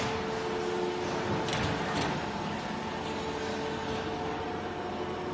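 Running machinery on an egg-box packaging production line: a steady mechanical din with a constant hum, broken by a few brief louder noises just after the start and about one and a half seconds in.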